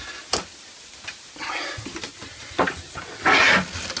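Steel bar clamps handled on a wooden workbench while a clamp is re-set and its screw tightened: a few light clicks and knocks, then a short scraping slide about three and a half seconds in.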